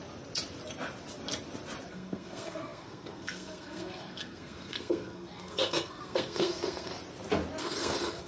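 Someone eating fried rice by hand from a stainless steel bowl: soft wet squishing of rice under the fingers and chewing, with scattered sharp clicks and smacks, a cluster of them about six seconds in.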